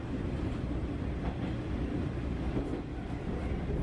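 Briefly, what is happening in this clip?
JR Shikoku KiHa 40 diesel railcar under way, heard from inside the passenger cabin: a steady low rumble of the underfloor diesel engine and running gear.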